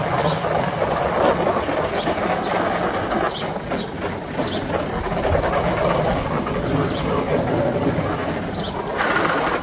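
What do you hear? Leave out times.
Steady rush of water in an inflatable hot tub, with small birds chirping over it.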